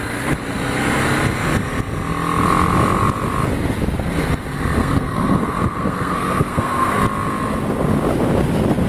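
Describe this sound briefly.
BMW G 310 GS single-cylinder engine running under way, with wind noise over the helmet microphone.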